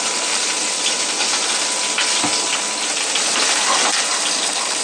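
Fennel bulbs sizzling in oil in a frying pan: a steady hiss with a few faint clicks.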